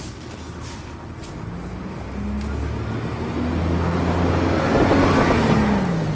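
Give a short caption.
Cummins ISC inline-six diesel of a 1999 Nova Bus RTS, heard from on board.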